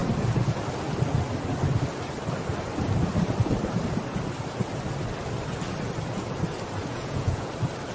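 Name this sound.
thunderstorm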